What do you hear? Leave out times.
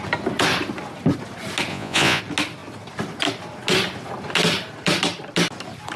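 Steel pipe clamps being set and tightened.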